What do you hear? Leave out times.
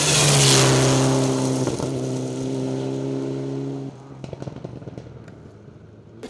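Rally cars running hard on gravel stages, heard in separate passes joined by cuts.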